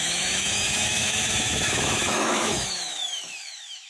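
Black + Decker 550 W hammer drill running, its bit grinding through the thin tin lid of a paint can, loudest about two and a half seconds in. About three seconds in the trigger is let go and the motor winds down with a falling whine.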